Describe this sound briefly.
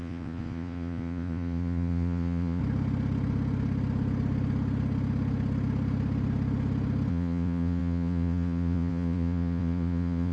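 Mitsubishi Pajero NS short-wheelbase with a 3-inch stainless steel exhaust idling steadily, heard close to the tailpipe.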